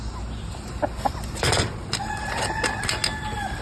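A sharp knock, then a rooster crowing: one long, steady call of about a second and a half, with a few light clicks over it.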